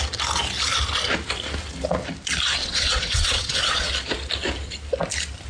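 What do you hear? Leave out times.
Metal spoon scraping and crunching through thick, snow-like frost buildup on a freezer's walls, in a run of short, uneven strokes.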